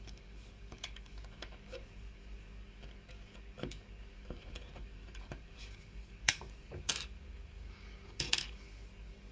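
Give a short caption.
Side cutters snipping pin header strips to length.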